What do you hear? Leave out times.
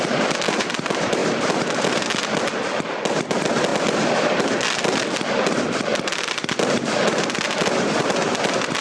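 A 100-shot, 20 mm Triplex TXB745 Hero firework cake firing shot after shot: a rapid, nearly unbroken stream of loud bangs with crackle.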